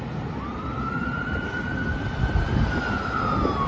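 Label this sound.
siren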